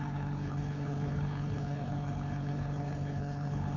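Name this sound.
brush cutter engine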